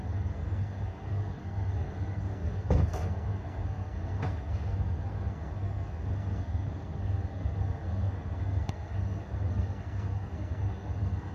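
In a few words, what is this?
frying garlic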